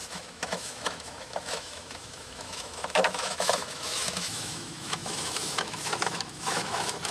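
Liquid nitrogen boiling off in a plastic tub with a steady hiss, louder from about halfway through, with scattered crackles and light knocks as things in the tub are handled.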